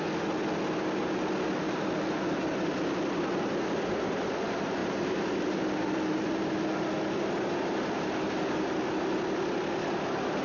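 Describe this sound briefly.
Food-processing conveyor line running steadily: machinery hum with a wavering low-mid tone over a dense, even hiss.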